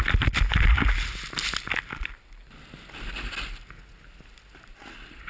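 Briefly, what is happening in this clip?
Snowboard hissing and scraping through powder snow, with wind rushing over a helmet-mounted camera.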